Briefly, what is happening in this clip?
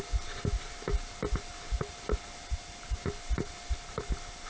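Mountain bike rattling over a rough, stony dry trail on a descent: irregular sharp knocks from the bike's frame, chain and wheels hitting bumps, over a low rumble of tyre and wind noise. A faint steady high tone sits underneath.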